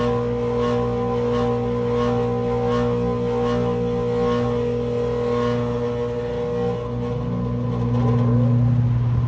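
Half-horsepower 575-volt single-phase condenser fan motor struggling to start. It hums steadily, and as the blades turn slowly a swish repeats about every half second. Near the end a rising whine comes in as it picks up speed. The hard start comes from a failed run capacitor, measured at 1.7 microfarads against its 7.5 microfarad rating.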